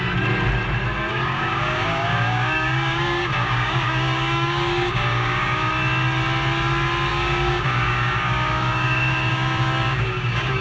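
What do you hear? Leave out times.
Lamborghini Super Trofeo race car's V10 engine heard from inside the cockpit, rising and falling in pitch as it accelerates through the gears and slows for corners, over a heavy steady drone.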